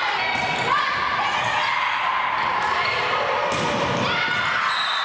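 Volleyball match sound in a gym: players and spectators shouting and calling in high voices, with the sharp smack of the ball being hit.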